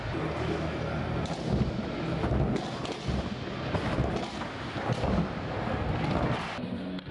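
Skateboard wheels rolling on concrete and wooden ramps, with irregular clacks and thuds of the board striking the ramp surfaces.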